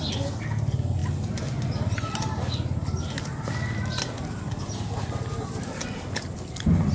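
Two puppies eating small fish heads from a metal bowl: chewing, crunching and smacking, with many small clicks. A dull thump about six and a half seconds in.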